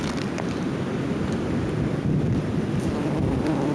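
Wind buffeting the microphone over the rush of ocean surf, with a stronger gust about two seconds in.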